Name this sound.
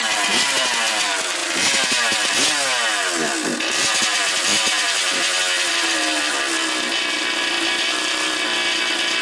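dirt bike engine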